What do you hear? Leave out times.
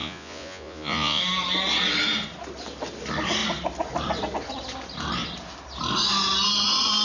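A large farm animal calling in several long, drawn-out cries.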